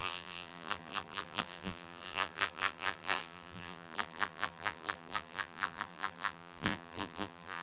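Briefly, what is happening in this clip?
Foam ink applicator on a wooden block rubbed in quick strokes along the edges of a paper card to distress them.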